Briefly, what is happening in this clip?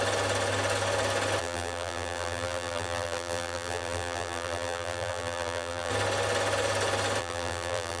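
Film projector running: a steady mechanical clatter of the film transport over a constant low motor hum.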